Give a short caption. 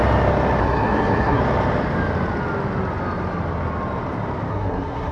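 Detroit Diesel Series 60 diesel of an MCI D4000 coach, heard from the rear of the bus.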